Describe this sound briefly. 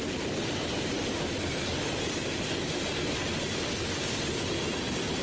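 Freight train of open-top coal hopper cars rolling past.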